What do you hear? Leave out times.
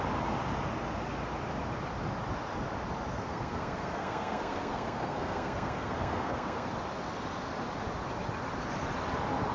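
Steady rushing noise of a large waterfall, with wind rumbling on the microphone.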